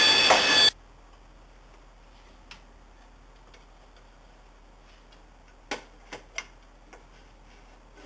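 Band saw running with its dust extraction, a loud steady whine that stops abruptly about half a second in. After it, a few light clicks and taps of hands handling small parts on the saw's metal table.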